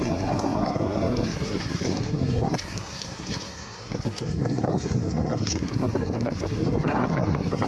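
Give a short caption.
Strong wind buffeting the microphone in gusts, over a small rowboat being rowed by oars through choppy water.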